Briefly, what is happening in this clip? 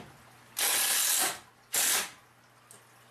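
Cordless drill running against a wooden window frame in three bursts.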